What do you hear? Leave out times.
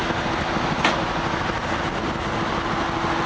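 Steady noise of heavy truck engines running.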